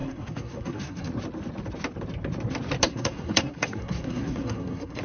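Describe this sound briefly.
Golf cart driving over a rough sand and rock track.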